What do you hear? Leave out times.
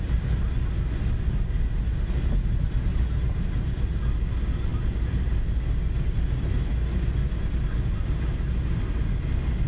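Car driving on a snow-covered road, heard from inside the cabin: a steady low rumble of engine and tyres.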